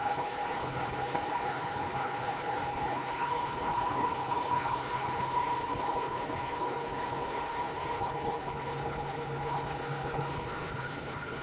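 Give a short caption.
Portable bandsaw sawmill running with a steady whine while sawing a white oak log.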